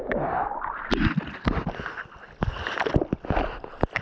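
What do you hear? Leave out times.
Hand-paddling strokes and water splashing and washing over a surfboard's deck, heard close up at the board's nose, as the surfer paddles to catch a wave; irregular sharp splashes throughout.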